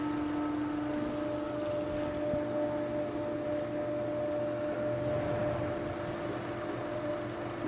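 Waukesha SP stainless steel high-shear positive displacement pump and its electric motor running at a steady low speed with a steady hum, while water from the return hose splashes and churns into a stainless tank as it recirculates.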